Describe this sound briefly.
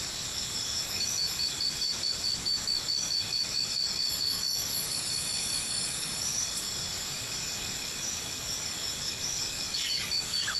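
Insects trilling.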